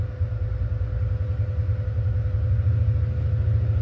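A steady low rumble of machinery running in the background, with a constant hum above it.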